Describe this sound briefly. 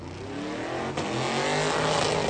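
Chevrolet Silverado pickup doing donuts: its engine revs rise and fall over and over while the rear tires squeal and skid on the asphalt.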